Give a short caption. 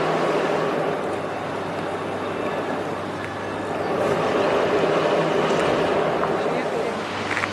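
A car's engine and tyres as it is driven hard through a cone slalom.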